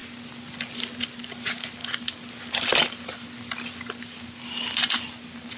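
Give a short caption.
Scattered small metallic clicks and handling noises: hands working on the steel top mount of a Mercedes GL350 front air strut, fitting nuts onto its studs and setting a wrench on them.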